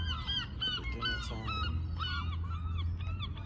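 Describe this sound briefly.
Seagulls calling.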